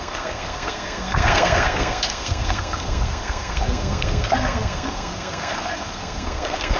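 Shallow water splashing and sloshing around a person's legs as they wade, in irregular bursts, the loudest about a second in.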